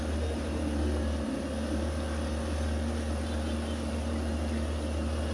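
A 55 hp outboard motor running steadily, pushing the boat along with a constant low drone over the rush of its propeller wash.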